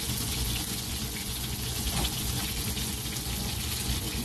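Breadcrumbed breaksea cod and King George whiting fillets sizzling steadily in hot oil in a frying pan.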